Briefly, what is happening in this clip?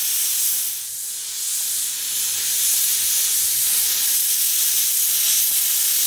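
Small narrow-gauge steam locomotive hissing loudly, with steam jetting from its open cylinder drain cocks.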